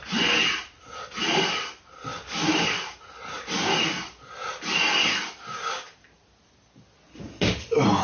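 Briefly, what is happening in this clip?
A man breathing hard through a burpee set of push-ups.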